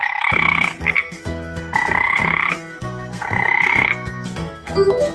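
Frog croaking three times, each croak drawn out for most of a second with short pauses between.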